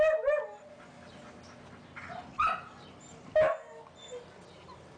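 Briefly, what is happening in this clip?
Siberian husky puppies, about five weeks old, yipping and whimpering in short, high calls, about a dozen of them coming in small clusters.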